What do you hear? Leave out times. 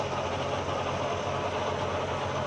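New Holland 6510 tractor engine running steadily under load, pulling a Vikas super seeder whose rotor churns through crop stubble, with the seeder's mechanical rattle mixed into the engine sound.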